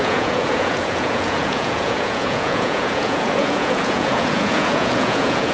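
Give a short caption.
Heavy rain falling on a flooded pavement, mixed with the rush of storm water welling up out of overflowing storm drains that cannot take the downpour; a steady, even hiss with no breaks.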